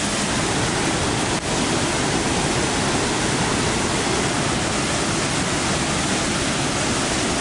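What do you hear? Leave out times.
Johnston Canyon's Upper Falls pouring into its plunge pool.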